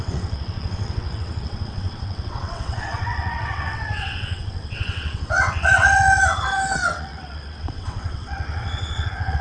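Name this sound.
rooster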